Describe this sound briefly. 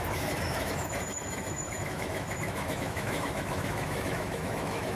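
Classic Chevrolet muscle cars' V8 exhausts rumbling steadily as they crawl past one after another at walking pace.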